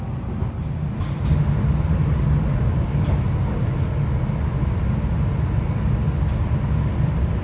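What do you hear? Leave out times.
Electric train running with a steady low rumble.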